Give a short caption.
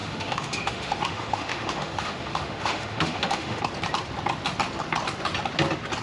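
Hooves of two carriage horses clip-clopping on a paved street as they pull a horse-drawn carriage, a brisk, uneven run of sharp hoof strikes.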